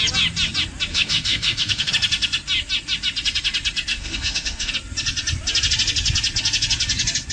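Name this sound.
sparrow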